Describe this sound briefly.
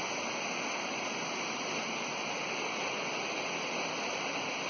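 Misol-Ha waterfall's water falling, a steady, unbroken rush of noise.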